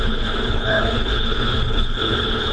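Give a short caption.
Steady rush of air through an indoor vertical wind tunnel, driven by its fans, heard from inside the flight chamber: a deep constant rumble with a steady high tone above it.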